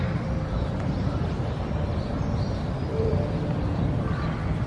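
Outdoor park ambience: a steady low rumble, with faint short bird chirps scattered through it.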